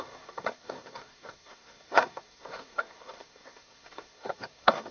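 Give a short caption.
A molded glove box liner being handled and fitted into a car's dash opening: irregular light taps, clicks and scrapes of the liner against the dash.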